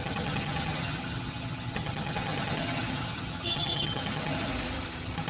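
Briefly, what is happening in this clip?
Old-model Maruti Suzuki WagonR petrol engine idling, with a recurring rapid ticking chatter on top.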